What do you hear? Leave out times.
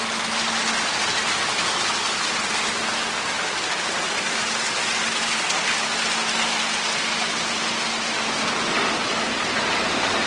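Steady rush of water splashing from a lake passenger ship's hull outlets and along its side as it comes alongside a pier, over a low steady hum from the ship.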